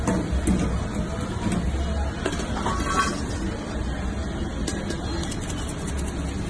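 Steady low kitchen rumble with a few metal clinks and rattles as a wire fry basket is tipped against a stainless steel bowl and the fries slide in.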